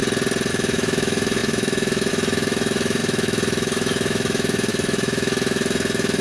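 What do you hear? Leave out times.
A small engine running steadily at one constant speed, a continuous drone with a steady hum over it and no change in pitch.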